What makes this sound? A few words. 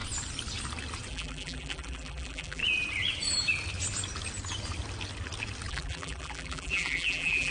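bird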